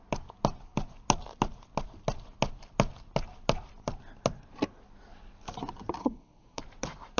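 A quick, uneven series of sharp knocks, about three a second, with a gap and a few last knocks near the end: the aluminium window frame being tapped by hand into line against a wooden spacing jig.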